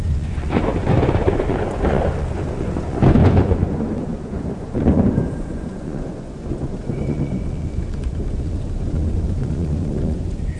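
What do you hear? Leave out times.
Thunder rolling over steady rain.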